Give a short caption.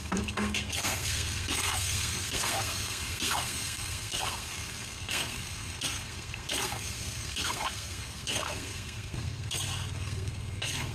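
Stir-frying in a stainless steel wok.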